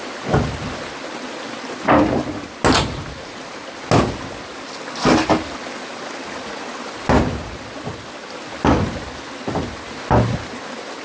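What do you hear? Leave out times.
Repeated hand-tool blows of house-building work.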